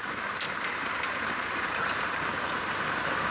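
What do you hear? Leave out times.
Steady rushing hiss of splashing water.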